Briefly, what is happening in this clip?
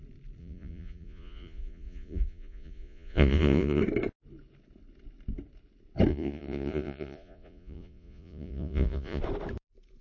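Muffled underwater sound picked up by a camera going into the sea.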